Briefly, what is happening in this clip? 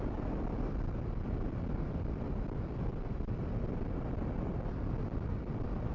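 Steady wind rush on the microphone over the road and engine noise of a Hero Honda Karizma's single-cylinder four-stroke motorcycle engine cruising at speed.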